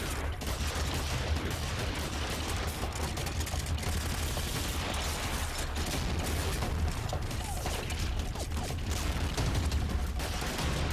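Gunfight: pistols and rifles firing rapidly, the shots overlapping densely without a pause.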